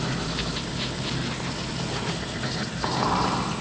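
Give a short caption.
Shower running: a steady spray of water.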